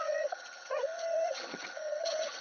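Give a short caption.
A team of harnessed husky-type sled dogs whining and howling in wavering, overlapping calls while the team stands stopped, the sound of dogs eager to run again.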